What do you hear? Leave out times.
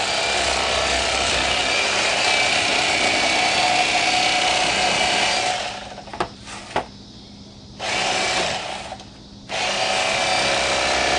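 Electric fillet knife cutting walleye, its motor running steadily in on-and-off runs.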